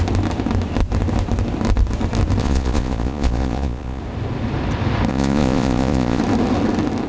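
Aerial fireworks going off in quick succession: a dense, continuous low rumble of booms with many sharp crackling cracks over the first half, the cracks thinning out in the second half.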